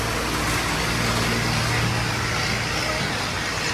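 A steady low engine hum over even outdoor background noise, cutting in and out abruptly.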